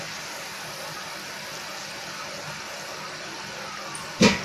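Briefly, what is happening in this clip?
Hot oil sizzling steadily around breaded chicken cutlets deep-frying in a pan.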